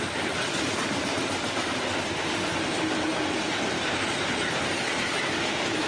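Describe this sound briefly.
Freight train of loaded hopper wagons rolling past close by: a steady heavy rumble of wheels on rail, with rhythmic clatter.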